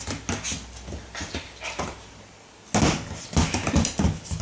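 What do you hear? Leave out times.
A puppy at play with a tennis ball on a hard floor: scattered scuffles, taps and clicks.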